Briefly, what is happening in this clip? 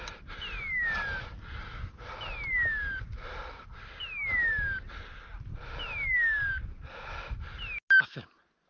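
A dog's beeper collar sounding its point-mode call.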